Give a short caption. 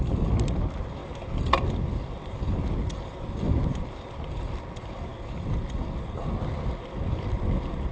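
Wind buffeting the microphone of a camera on a moving bicycle: a gusty low rumble that swells and fades.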